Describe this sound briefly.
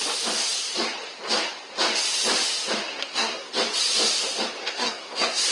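Steam locomotive 45428, an LMS Stanier Black Five 4-6-0, starting its train, heard from a carriage window just behind it. A short whistle toot comes first.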